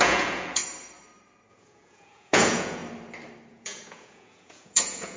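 Three loud bangs about two and a half seconds apart, each fading out slowly with a ringing echo.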